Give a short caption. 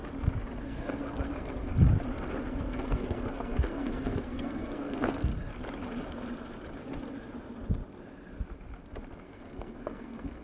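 Mountain bike rolling along a dirt trail: a steady tyre hum, with knocks and rattles as it goes over bumps.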